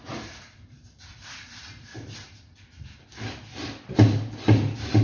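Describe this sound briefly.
Quick, rhythmic scraping strokes of a hand tool on a wooden cabinet door.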